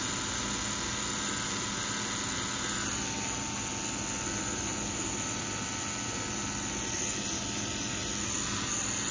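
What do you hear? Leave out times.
Rotary tattoo machine running steadily, a continuous electric hum made of several even tones, as the needle works ink into skin. The hum shifts slightly in pitch a few times.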